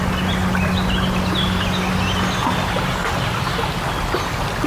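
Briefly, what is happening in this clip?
A small forest brook flowing and trickling steadily, with faint high chirps now and then.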